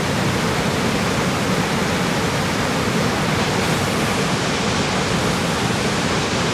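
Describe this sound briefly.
Waterfalls pouring into plunge pools: a steady rush of falling water.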